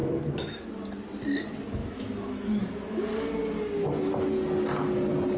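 Spoons clinking lightly against ceramic bowls during a meal. A small child's voice holds one long steady note from about halfway through to near the end.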